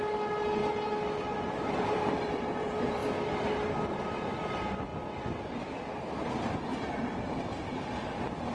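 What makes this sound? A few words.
train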